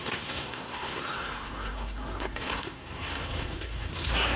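A chicken giving a long, wavering call about a second in, with dry banana leaves crackling as the cut bunch is handled.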